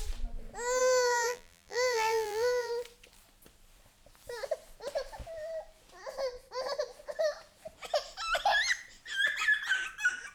Speech > Solo speech
my baby daughter crying at 11 months. Recorded with Tascam H5
crying, newborn